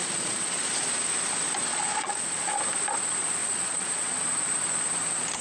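Crickets trilling steadily in a high, even drone. A few faint short clicks come about two to three seconds in, and two sharp clicks close together near the end.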